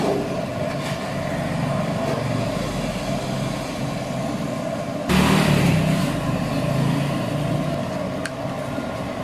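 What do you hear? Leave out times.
Steady background hum with a few brief clatters and knocks of plastic cups and ice as drinks are poured and set down on a tiled counter.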